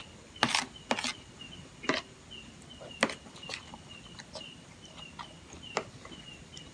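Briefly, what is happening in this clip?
Eating sounds: a metal spoon clicking and scraping against a plastic plate of rice in coconut milk.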